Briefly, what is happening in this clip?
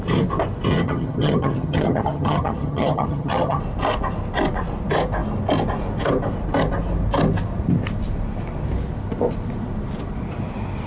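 Fabric scissors snipping through Chanel-style tweed while cutting a long stripe.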